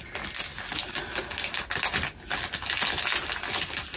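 Plastic packaging bag crinkling in a run of short, irregular crackles as fingers pick and pull at it, trying to tear it open by hand, with a brief lull about two seconds in.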